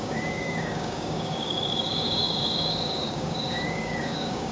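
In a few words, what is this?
insects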